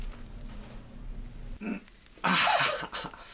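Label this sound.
human voice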